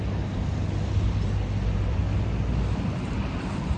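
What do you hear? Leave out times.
A motor cruiser's inboard engine running with a steady low hum as the boat moves past on the river, over an even rushing background.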